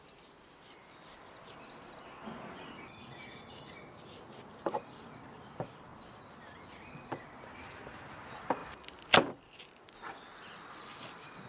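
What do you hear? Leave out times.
A knife cutting a raw lamb leg on a wooden board, with a few sharp knocks of the blade striking the board.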